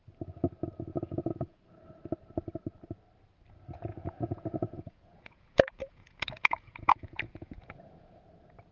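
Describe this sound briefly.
Water gurgling and sloshing around a GoPro's waterproof housing at the surface.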